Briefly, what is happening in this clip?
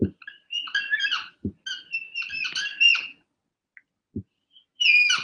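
Dry-erase marker squeaking on a whiteboard as letters are written, in short squeaky strokes.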